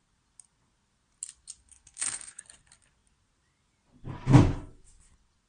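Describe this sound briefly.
Nail art brushes clicking and clattering against each other as they are handled and sorted, in scattered short clicks.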